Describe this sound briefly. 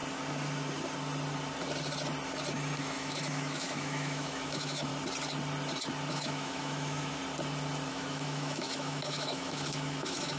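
Chef's knife slicing raw chicken on a thin plastic cutting board.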